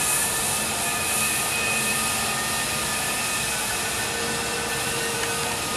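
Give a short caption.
Floor sanding machine running steadily: a constant loud hiss with several faint, steady whining tones running through it.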